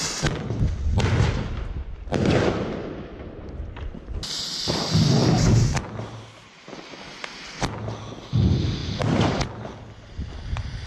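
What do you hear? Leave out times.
Consumer fireworks cake firing.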